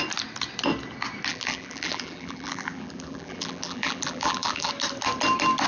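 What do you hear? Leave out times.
A metal spoon beats a wet egg mixture in a glass bowl, making rapid clinks and taps against the glass.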